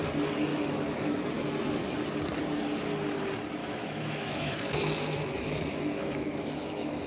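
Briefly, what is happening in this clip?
V8 SuperUtes race utes accelerating past in a pack, their V8 engines running loud and steady. The engine note climbs and breaks off at each upshift, over and over.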